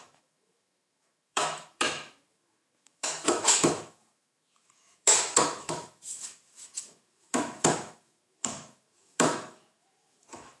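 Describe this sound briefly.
A small spoon knocking and clattering against a stainless steel container, in irregular groups of sharp taps with short gaps between them.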